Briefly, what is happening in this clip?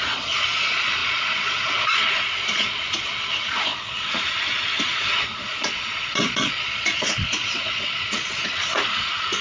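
Chicken pieces sizzling as they fry in oil and spice paste in a pot, while a spoon stirs them, scraping and knocking against the pot now and then.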